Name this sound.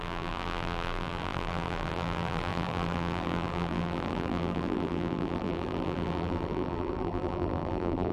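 train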